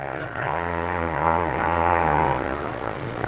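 Dirt bike engine running hard under load on a steep hill climb, its pitch dipping and rising, then dying about two and a half seconds in as the bike stalls.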